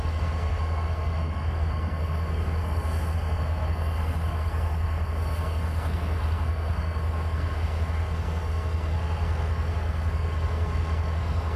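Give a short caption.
Diesel-electric locomotives idling: a steady deep drone with a thin, unchanging whine above it.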